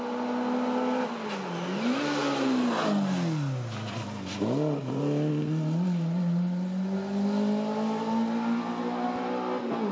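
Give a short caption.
Hill-climb race cars driven hard up the course, each engine note dipping and climbing several times as it changes gear and passes. There are two separate passes, with the sound cutting off abruptly between them.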